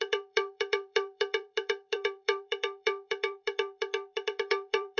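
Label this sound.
bell tone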